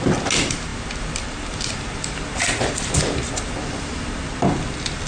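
A handful of sharp clicks and small crackles, irregularly spaced, as gloved fingers flex and pry the cracked display of a Samsung Galaxy S5 away from the phone's frame while the adhesive still holds firmly.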